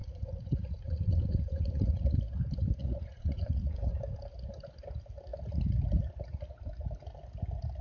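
Wind buffeting the microphone of a handheld phone: an uneven, gusty low rumble that swells and drops every second or so. A faint steady hum sits underneath.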